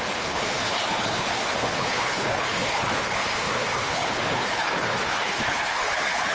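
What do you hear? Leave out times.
Electric multiple-unit passenger train passing close by at speed: a loud, steady rush of wheels on the rails.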